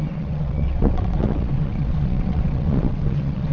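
Bicycle riding along a smooth asphalt bike path: steady low rumble of tyres and wind on the microphone, with a couple of light knocks or rattles about a second in.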